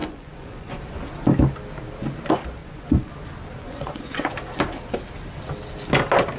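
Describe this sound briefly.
Handling knocks from a black sheet-metal coin box frame and hand tools on a tiled tabletop: about a dozen separate, irregular knocks and clatters.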